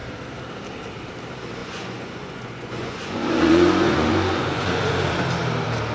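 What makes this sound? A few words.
car engine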